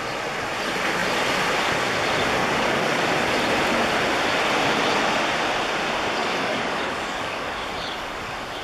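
Small wave washing in on the shore: a hiss that swells over a few seconds and then fades away.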